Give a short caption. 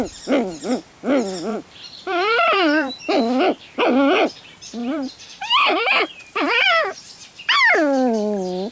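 Four-and-a-half-week-old puppies yipping, whining and giving little howls as they play-fight: a quick run of short cries rising and falling in pitch.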